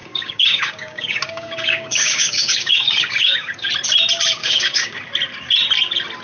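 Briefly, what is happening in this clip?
A flock of budgerigars chattering and squawking in rapid, overlapping high chirps.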